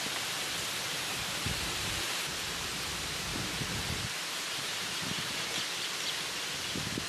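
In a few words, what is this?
crow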